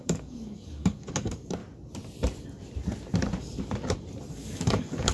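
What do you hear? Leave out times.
Plastic lid of a stacked sifting cat litter box being fitted on and snapped into place: a string of irregular plastic clicks and knocks.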